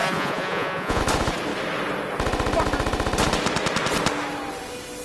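Rifle fire in a firefight: single shots and rapid automatic bursts, the longest lasting about a second, with the firing thinning out near the end.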